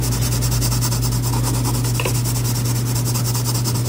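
Graphite pencil shading on paper, a faint steady scratching, over a steady low electrical hum.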